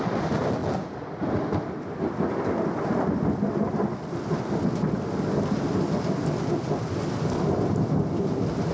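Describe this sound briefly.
Heavy rain falling with continuous, rolling thunder rumbling through it.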